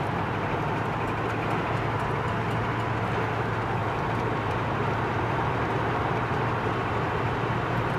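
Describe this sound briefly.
1979 Pontiac Trans Am Special Edition cruising at a steady speed, heard from inside the cabin: a steady engine drone with road noise, no revving.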